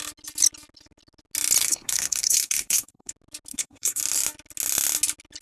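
A few short, faint bursts of scratchy, hissing rubbing noise, each about half a second, from hand work on a new front brake disc, over a faint steady hum.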